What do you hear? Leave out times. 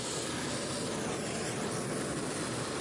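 Oxy-fuel brazing torch flame roaring steadily as it heats a copper pipe joint.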